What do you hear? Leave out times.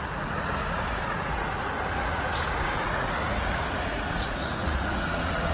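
Audi Q7 pulling up close alongside.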